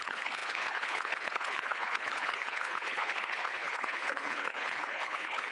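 An audience applauding, a dense patter of many hands clapping that starts abruptly and keeps up steadily.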